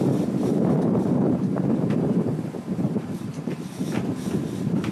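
Wind buffeting the phone's microphone on an open sportfishing boat, a loud uneven rumble that swells and dips, with boat and sea noise beneath and a few faint clicks.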